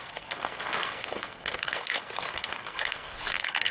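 Footsteps crunching through dry fallen leaves and sticks, with irregular crackles and snaps of twigs.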